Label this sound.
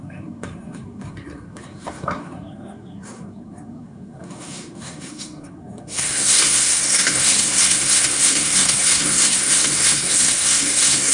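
water tap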